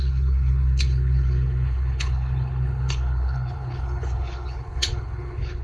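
Eating utensils giving a few sharp clicks against a dish, the loudest about five seconds in, over a steady low rumble.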